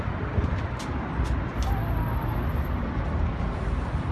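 Steady city road traffic noise: a low, even rumble of cars passing on a street.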